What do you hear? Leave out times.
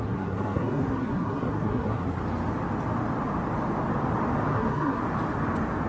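Steady low background rumble, with two or three faint ticks.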